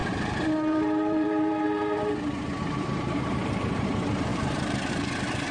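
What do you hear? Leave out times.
KAI diesel-electric locomotive passing close by with its engine running and wheels on the rails, loud and growing louder as it nears.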